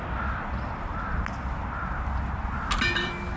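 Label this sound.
golf club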